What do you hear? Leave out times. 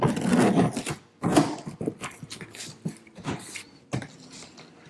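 Pocket knife cutting through the packing tape and cardboard at the top of a shipping box in quick scraping strokes. Cardboard rustles and scrapes as the flaps are worked open.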